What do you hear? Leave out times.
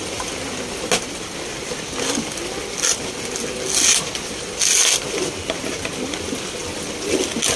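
Machete blade knocking and prying at a coconut husk: irregular sharp knocks and short scraping, tearing bursts as the fibres are ripped off, some in quick pairs.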